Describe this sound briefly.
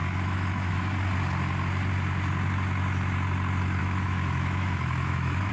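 JCB 3C backhoe loader's diesel engine running steadily close by, its pitch shifting briefly a few times as the revs change.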